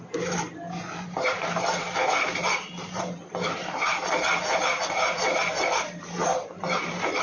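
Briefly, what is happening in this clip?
Metal spoon scraping and stirring a thick gram-flour (besan) mixture around a kadai. The strokes come in several spells of rough, rasping scrapes with short pauses between them.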